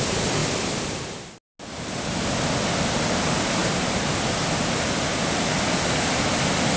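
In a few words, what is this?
surf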